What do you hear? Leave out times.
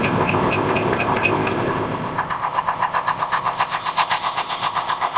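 H0 model trains running on the layout.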